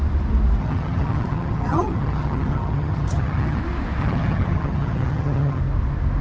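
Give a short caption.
City street traffic: a steady low rumble of car engines and tyres, with cars passing by that swell and fade several times.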